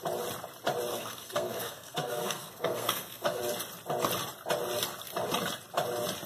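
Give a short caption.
Colormaq LCA11 top-load washing machine agitating a wash load.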